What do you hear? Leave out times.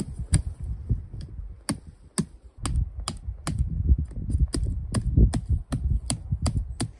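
Grohmann #4 survival knife chopping into wood.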